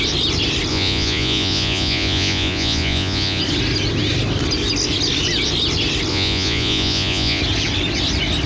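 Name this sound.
birds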